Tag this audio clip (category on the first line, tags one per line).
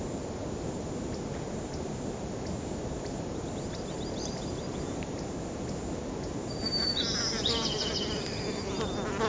Soundscapes > Nature
wind
field-recording
birds
cicadas